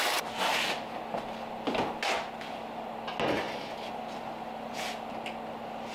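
Water running from a tap into a black speckled enamelware water-bath canner, stopping about half a second in. Then a few clunks and knocks as the pot is handled and set on the glass cooktop, one louder knock near the middle.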